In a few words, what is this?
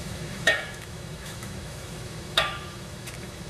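kitchenware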